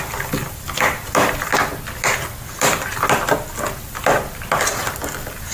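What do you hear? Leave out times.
Metal spoon mixing thick shrikhand, strained sweetened yogurt with cashews and pistachios, in a glass bowl.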